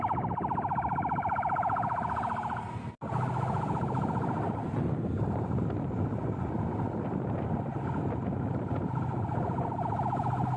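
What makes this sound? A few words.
police siren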